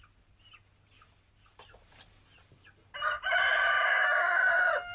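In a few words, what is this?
rooster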